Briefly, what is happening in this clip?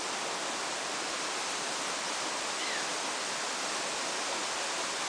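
Fast-flowing river current rushing steadily, an even, unbroken wash of water noise.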